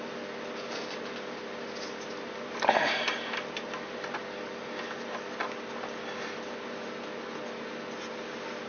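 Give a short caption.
Small metal clicks and taps as a collet and a metal workpiece are handled and fitted into a lathe's collet chuck.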